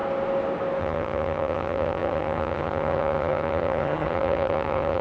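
Boeing 777-200ER's twin turbofan engines running, a steady whine over a low rumble with no change in pitch.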